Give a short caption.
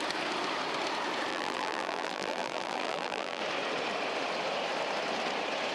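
Ride-on 5-inch gauge miniature train with a Thomas-style locomotive and loaded passenger cars rolling past: a steady rumble of wheels on the steel track.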